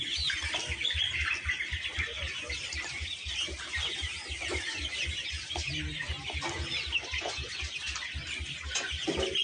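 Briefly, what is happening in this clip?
A large flock of 40-day-old laying-hen pullets: a steady chorus of overlapping cheeps and clucks.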